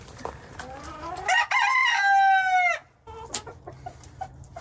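A rooster crowing once, about a second in. The call rises, holds a long note and drops off at the end.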